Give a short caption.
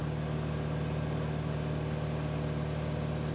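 Airplane cabin noise in flight: a steady drone of engines and rushing air, with several steady hum tones under it.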